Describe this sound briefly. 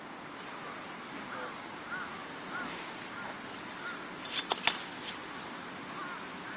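Steady outdoor hiss with a scattering of faint short chirps.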